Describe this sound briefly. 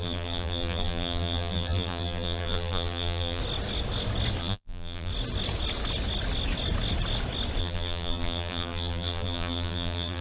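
Night insect chorus: a fast, evenly pulsing trill with a steadier higher tone above it, over a low hiss.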